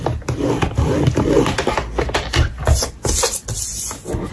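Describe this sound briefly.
Scoring head sliding along the rail of a paper trimmer, pressing a score line into designer paper, with the paper shifted and turned over on the board between passes.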